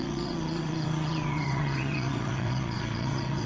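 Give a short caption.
Insects chirping in a steady pulsing chorus, with scattered short bird calls.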